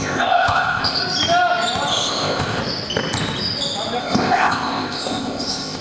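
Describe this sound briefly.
Basketball game sounds in a large gym hall: a ball bouncing on the court amid players' and spectators' voices calling out, all with the hall's echo.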